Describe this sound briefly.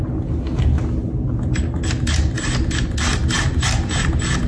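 Compact cordless impact driver sinking a construction screw through a vertical-blind mounting bracket into the wall stud.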